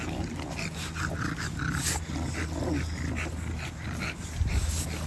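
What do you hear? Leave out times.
Bully-breed dogs in a kennel yard giving many short, scattered vocal sounds, over a steady low hum.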